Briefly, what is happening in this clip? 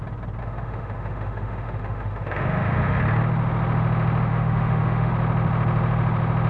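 David Brown Selectamatic tractor engine running at varying speed.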